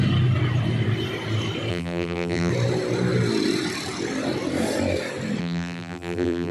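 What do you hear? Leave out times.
Road traffic passing close by: motor vehicle engines swell and fade as they go past, one after another.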